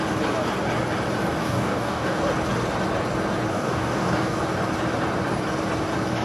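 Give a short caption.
Medusa, a B&M floorless steel roller coaster.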